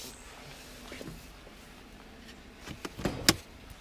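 Chevrolet Silverado engine idling low and steady, heard from inside the cab. About three seconds in comes a quick run of sharp clicks, ending in a louder clack as the hood release lever is pulled.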